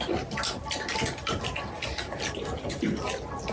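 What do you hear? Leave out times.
Pakhala, watered rice, being eaten by hand: fingers scooping and splashing in the rice water in steel bowls, with wet eating sounds and scattered short clicks and taps on the steel.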